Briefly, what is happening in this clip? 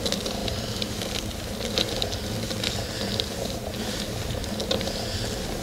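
Bicycle rolling along a paved road: faint steady tyre and wind noise.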